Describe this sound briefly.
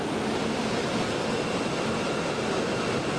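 Siemens Vectron electric locomotive and its passenger coaches rolling past close along the platform.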